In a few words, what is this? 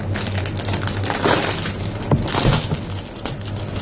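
plastic bag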